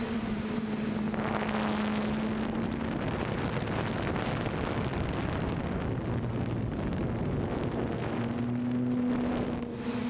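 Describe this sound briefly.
DJI F550 hexacopter's six electric motors and propellers humming steadily in flight, heard from a camera mounted on the drone, the pitch drifting slightly as the motor speeds change. A rushing noise swells over the hum a couple of times.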